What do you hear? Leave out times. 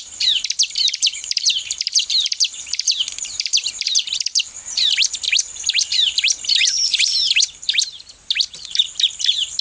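Bar-winged prinia (ciblek) singing hard, a fast run of high, sharp chirps and rattling trills with hardly a break.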